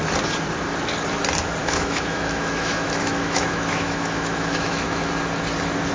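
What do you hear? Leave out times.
Salmon being handled and cut with a long knife on a plastic cutting board: scattered small clicks, knocks and wet handling sounds.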